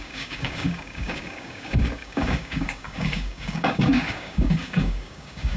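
Scattered knocks, bumps and rustles of a person moving about and handling things in a small room, loudest about one and a half and three and a half seconds in. The hair dryer is not running.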